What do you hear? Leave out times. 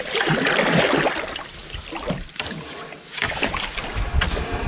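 A canoe being paddled: a wooden paddle stroking through the water in irregular swells of splashing, with occasional sharp knocks and a low rumble.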